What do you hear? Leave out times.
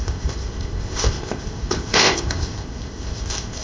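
Scissors and hands opening a taped cardboard book parcel: snips, tearing and crinkling of cardboard and packing tape in scattered sharp bursts.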